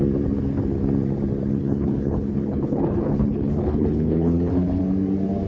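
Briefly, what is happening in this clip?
Motorbike engine running while riding.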